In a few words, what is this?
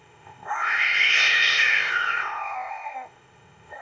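cat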